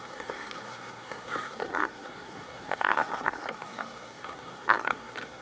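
Soft rustling and scraping of hands cupping and shifting a small pet gecko close to the microphone, in three short bursts with small clicks between them.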